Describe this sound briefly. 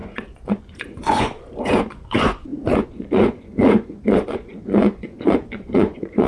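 Close-miked crunching and chewing of crisp raw vegetables, including a raw carrot stick.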